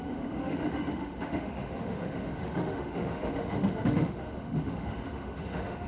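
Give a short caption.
Running noise inside a moving electric train.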